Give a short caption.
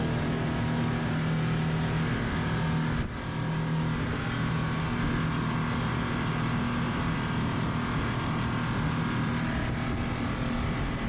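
Speedboat engine running at speed: a steady drone under a loud rushing hiss.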